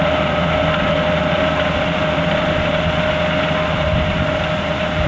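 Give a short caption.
New Holland tractor running steadily while pulling a maize planter, with a constant whine over the engine noise.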